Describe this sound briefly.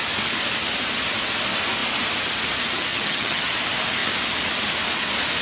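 Heavy downpour: rain pouring steadily in a dense, even hiss.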